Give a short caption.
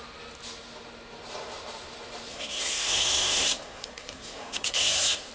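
Power drill driving screws through pulley bearings into a pine beam in several short runs, the motor's pitch rising as it speeds up, with clicks and knocks of handling between runs.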